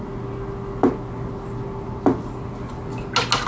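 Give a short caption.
A few light, separate clicks and taps.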